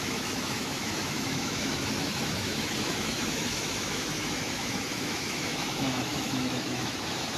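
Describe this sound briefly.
Traffic wading through a flooded street in rain: vehicle engines and a steady wash of water noise.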